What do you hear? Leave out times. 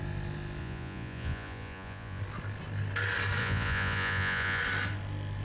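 Electric straight-knife cloth cutting machine running with a steady hum while its blade cuts through a tall stack of fabric layers, with scattered light knocks.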